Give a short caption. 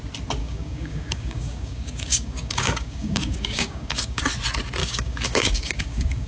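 A stack of Pokémon trading cards being handled and sorted in the hand: irregular card-on-card slides and flicks with sharp little clicks.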